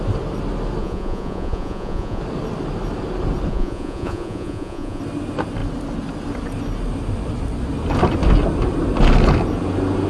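Car cabin noise picked up by a dashcam as the car drives slowly on wet pavement: a steady low rumble of engine and tyres. Near the end comes a short burst of knocks and rattles, the loudest about nine and a half seconds in.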